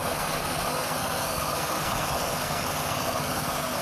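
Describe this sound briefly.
BCS self-propelled walk-behind reaper's small engine running steadily under load as the machine cuts standing wheat.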